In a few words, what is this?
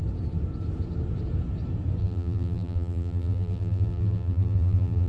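diesel engine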